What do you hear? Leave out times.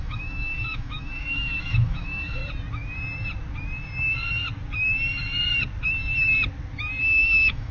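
Juvenile peregrine falcon begging calls.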